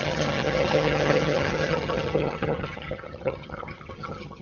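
Hot pasta cooking water poured from a saucepan through a plastic colander into a stainless steel sink, a loud rushing pour that fades after about three seconds to trickles and small drips.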